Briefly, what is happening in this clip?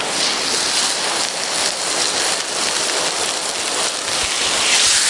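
A thick steak sizzling loudly in hot fat in a cast-iron pan.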